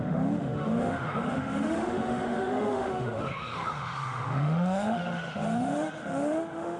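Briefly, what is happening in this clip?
Nissan 200SX S14 drifting: the engine revs climb and fall over and over while the rear tyres spin and screech in long slides.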